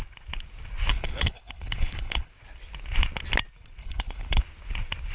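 Handling noise from a camera strapped to a dog as it moves about: irregular knocks and clicks over a low rubbing rumble.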